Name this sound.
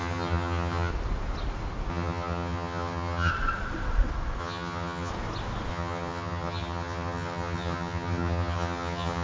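tram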